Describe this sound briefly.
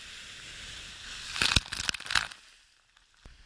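Strong wind buffeting the microphone, with lake waves breaking against the shoreline.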